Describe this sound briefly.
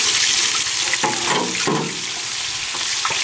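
Sliced onions dropped into hot oil in a large steel pan.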